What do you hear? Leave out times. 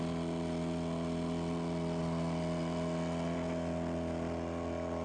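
Yamaha 4 hp single-cylinder outboard motor running steadily at cruising throttle, pushing the inflatable boat along, with water rushing past the hull.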